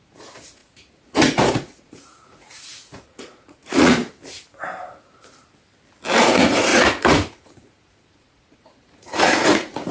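Utility knife slicing along the packing tape and cardboard seam of a parcel, in four scraping strokes with short pauses, the longest and loudest about six seconds in.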